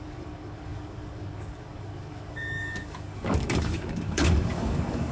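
Train's sliding passenger doors opening at a station stop: a short beep, then about a second later the doors open with a rush of noise and a loud thud, over the low hum of the standing train.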